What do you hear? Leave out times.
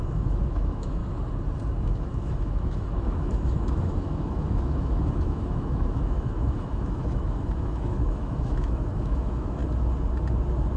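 Car driving at road speed, heard from inside the cabin: a steady rumble of engine and tyre noise.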